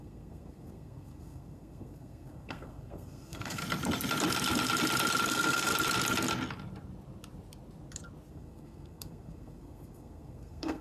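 Vintage Singer sewing machine running briefly while winding thread onto a spool: a fast, even whirring rattle with a steady high whine. It starts about three seconds in, builds for a couple of seconds and stops about three seconds later. A short knock comes near the end.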